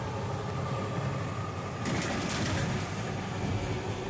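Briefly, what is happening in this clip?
Steady engine drone and road noise heard from inside a large truck's cab while driving.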